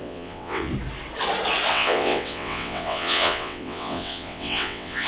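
A floor cloth being rinsed and wrung out in a plastic bucket of water: irregular sloshing and splashing in bursts, starting about half a second in.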